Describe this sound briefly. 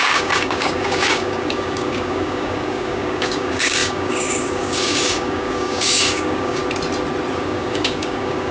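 Small parts of a Tokyo Marui Hi-Capa gas blowback pistol clicking, clinking and scraping as the barrel and slide are handled and fitted together, in scattered irregular clicks with a few short scrapes, over a steady background hum.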